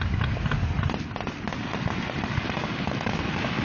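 Fireworks going off: a quick string of sharp cracks and pops, several to the second, coming thicker after about a second.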